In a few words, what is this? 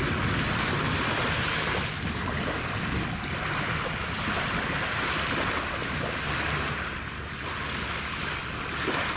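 waves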